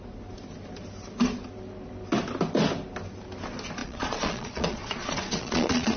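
Handling sounds of hard plastic and plastic packaging: a few sharp plastic clacks and knocks, then rustling and crinkling with small clicks as wrapped items are taken out of clear plastic storage drawers.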